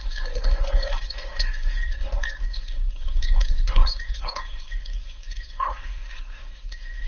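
Beagles baying and yelping on a rabbit's trail in short calls repeated every second or so, over a steady low rumble on the microphone.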